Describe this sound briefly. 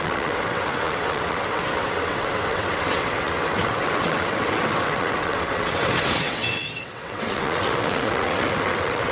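A pair of coupled DD51 diesel-hydraulic locomotives, each with twin V12 diesel engines, running with a steady engine drone while shunting slowly through a freight yard.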